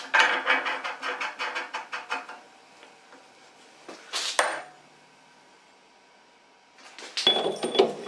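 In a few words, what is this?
metalworking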